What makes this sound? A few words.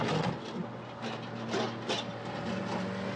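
car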